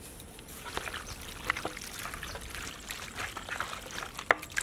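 Hands mixing raw mutton pieces in a yogurt, oil and onion marinade: irregular wet squelches and sticky clicks, with one sharper click near the end.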